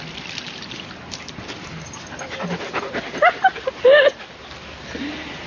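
A wolfdog panting close by, giving a cluster of short, high-pitched, wavering whimpers about three and a half to four seconds in.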